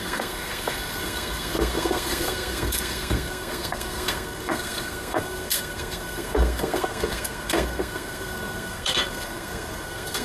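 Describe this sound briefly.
Handling clicks and knocks around a solar inverter-charger.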